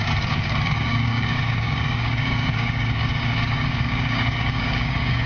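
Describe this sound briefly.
Chevrolet-powered dragster's engine running at idle, close to the on-car microphone.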